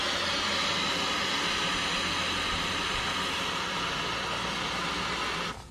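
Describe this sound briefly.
Aerosol can of gaps-and-cracks expanding spray foam hissing as it pushes foam through its straw into holes drilled in a hollow cooler lid.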